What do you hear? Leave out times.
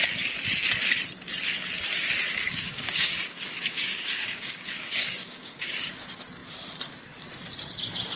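Close, uneven rustling and crackling.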